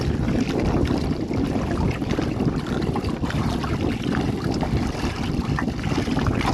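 Strong wind rumbling on the microphone, with water around a boat and a few small knocks.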